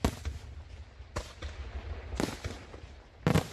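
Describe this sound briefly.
Daytime fireworks display.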